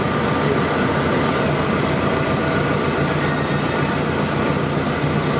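Fendt 310 Vario tractor's diesel engine running steadily at low, even revs, heard close up.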